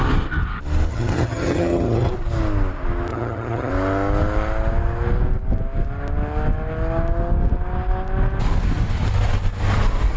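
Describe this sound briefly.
Car engines accelerating hard on the road as cars pull away one after another.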